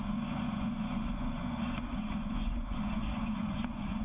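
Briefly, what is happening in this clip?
Sandrail engine running steadily at cruising speed on a dirt track, with a constant rush of noise over it.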